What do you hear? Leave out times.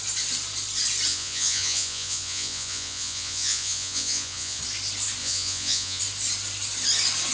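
Steady high hiss of water in a slab urinal's flushing plumbing, with a faint squealing edge.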